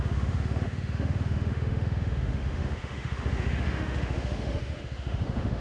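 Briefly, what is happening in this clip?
Motorcycle engine running at low speed and idling in traffic, a steady low engine note.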